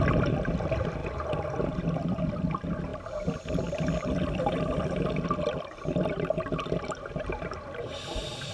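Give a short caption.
Scuba regulator breathing heard underwater.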